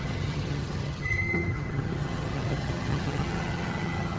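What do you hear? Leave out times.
Car engine running low and steady as the car moves off from a driveway.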